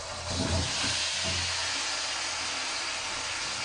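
Raw chicken pieces tipped into hot ghee in a wok. A few soft thuds about half a second in, then a loud, steady sizzle as the meat starts to fry.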